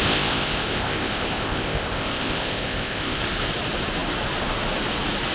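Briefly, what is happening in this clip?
Waterfall pouring over a rock edge: a steady, even rush of falling water.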